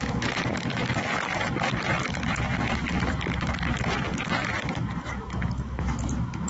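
Two small dogs eating food scraps off a concrete curb: faint chewing, licking and smacking with small irregular clicks, busiest in the first five seconds.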